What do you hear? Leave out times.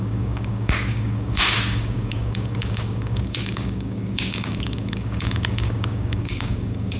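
Red slime being squeezed through a mesh squishy ball and worked by hand, making scattered wet clicks, pops and crackles.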